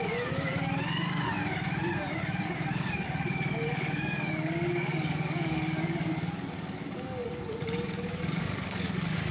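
Hero Splendor motorcycle's small single-cylinder four-stroke engine running steadily at low speed while the bike is ridden slowly up a ramp. Its level dips briefly about two-thirds of the way through.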